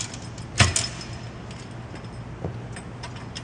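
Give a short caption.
Metal frame posts of a volleyball trainer knocking and clicking as they are worked into their telescoping uprights to line up the bolt holes.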